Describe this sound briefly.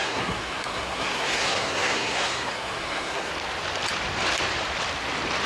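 Sea surf washing against shore rocks with wind on the microphone, a steady noise.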